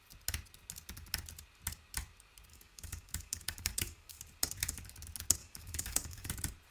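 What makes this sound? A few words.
keyboard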